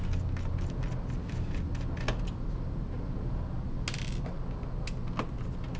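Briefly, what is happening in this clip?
Small screwdriver working the screws out of a laptop's logic board: scattered light metallic clicks and ticks.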